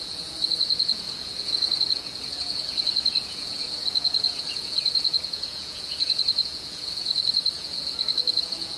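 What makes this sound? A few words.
cricket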